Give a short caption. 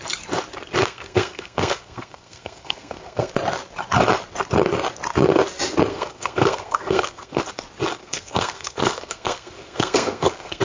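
Close-miked biting and chewing of carbonated ice cubes coated in matcha powder: crisp, irregular crunches in repeated bouts as the ice is bitten off and chewed.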